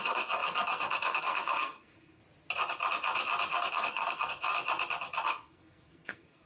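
A plastic submersible-pump stage part being rubbed hard against a rough plastered wall in rapid back-and-forth strokes, in two bouts with a short pause between. The part is slightly too thick and is being ground down to fit.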